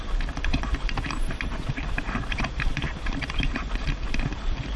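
Running footfalls on a paved path in a quick, even rhythm, over the steady low rumble of a Thule jogging stroller's wheels rolling along the pavement.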